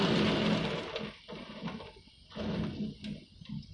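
Heavy storm rain and gusting wind. The noise is loudest in about the first second, then rises and falls unevenly as the gusts come and go.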